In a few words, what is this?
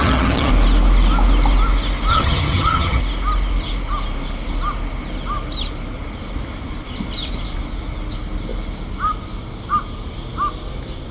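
bird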